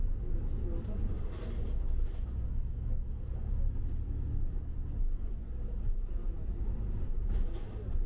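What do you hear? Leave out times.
Double-decker bus on the move, heard from on board: a steady low rumble of engine and road noise.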